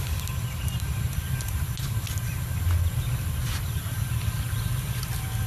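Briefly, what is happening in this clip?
Open wood fire burning, with a few sharp, scattered pops and crackles from the burning wood and bamboo, over a low steady rumble.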